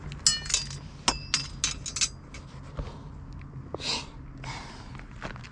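Steel straightedge clinking, with a short metallic ring on the first strikes, then a string of sharp clicks and a brief scrape as it and the measuring tools are handled over the clay backing block.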